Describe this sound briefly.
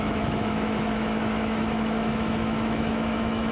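Honda CBR250RR's parallel-twin engine running at a steady, unchanging pitch as the motorcycle rides along, with wind noise over the microphone.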